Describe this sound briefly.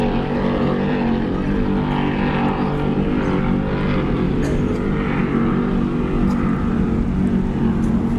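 Offshore powerboat racing engines running at speed: a steady drone made of several held tones that barely changes in pitch or loudness.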